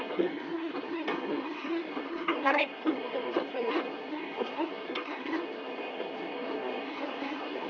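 Komatsu hydraulic excavator running with a steady engine hum while it digs in mud, with scattered clicks and knocks.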